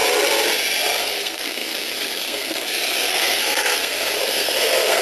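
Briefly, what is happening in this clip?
Small electric motor in a Tamiya Universal Gearbox whirring through its plastic gears as it drives a Lego Technic remote-control car.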